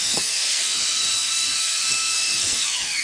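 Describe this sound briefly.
Electric plunge router running at full speed with a steady high whine, making the final clean-up pass through a worktop jig on a laminate kitchen worktop.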